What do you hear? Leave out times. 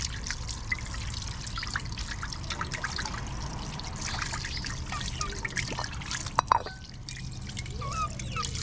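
Tap water running and trickling onto a plate of raw beef as hands rub and rinse the meat.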